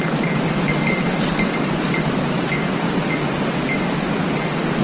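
Small metal bell tinkling in short, unevenly spaced rings, about two a second, over a steady faint outdoor hiss.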